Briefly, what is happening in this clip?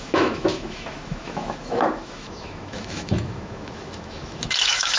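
Light kitchen knocks and a trickle of liquid.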